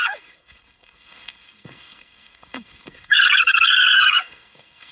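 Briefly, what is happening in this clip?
Alpaca humming.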